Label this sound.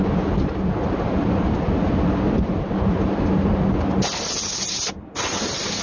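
spray gun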